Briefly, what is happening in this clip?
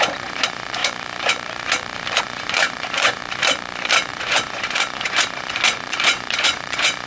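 Sewer inspection camera on its push cable being worked through a drain trap.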